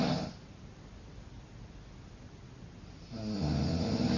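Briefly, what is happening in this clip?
A man snoring: two long, low, rattling snores.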